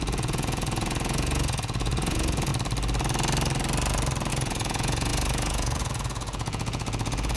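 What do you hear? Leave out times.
Honda CG 125 single-cylinder four-stroke engine running with a loud, fast, steady clatter, the very dangerous-sounding engine noise being diagnosed.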